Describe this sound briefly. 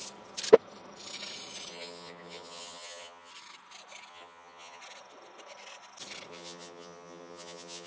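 Soft rubbing as a gloved hand wipes wet dye over the thin sycamore bowl, in spells of short strokes.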